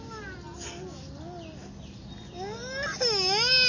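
A small boy's high-pitched voice: soft gliding sounds, then from about three seconds in a louder, drawn-out, wavering squeal.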